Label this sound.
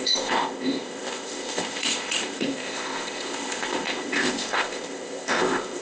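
fusion splicer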